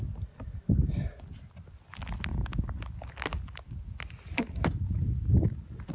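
Wind rumbling and buffeting on a phone microphone carried on a moving bicycle, with a few sharp clicks and knocks about four to five seconds in.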